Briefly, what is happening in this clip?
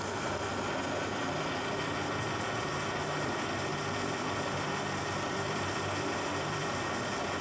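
Smithy metal lathe running steadily, turning down a high-carbon steel axle shaft held between centers, with the tool taking a light cut of about twelve thousandths off its diameter.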